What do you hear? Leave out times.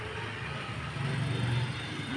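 A steady low rumble with a hiss over it.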